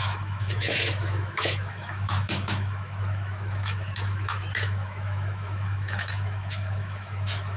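An egg being picked up and cracked on the rim of a plastic mixing bowl: a scattering of short shell taps and clicks, then the egg dropping into the empty bowl. A steady low hum sits underneath.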